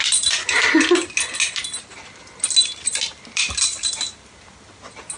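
Kelpie sniffing and nosing at a towel on the floor: a run of short sniffs and rustles, with a brief low sound from the dog about half a second in, stopping about four seconds in.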